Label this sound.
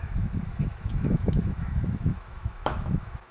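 liquid pouring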